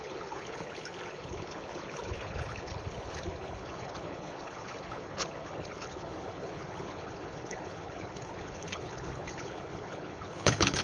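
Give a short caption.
Water trickling and lapping along the hulls of a sailing catamaran under way, a steady gentle wash with small splashes.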